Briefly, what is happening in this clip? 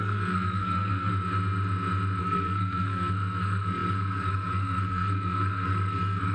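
DJI Phantom quadcopter's electric motors and propellers buzzing steadily in flight, heard close up from the GoPro mounted on the drone.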